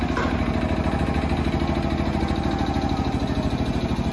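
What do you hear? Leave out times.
JR 205 series electric train pulling away under power at low speed: its DC traction motors and gearing give a steady hum that pulses quickly, with wheel and rail noise beneath.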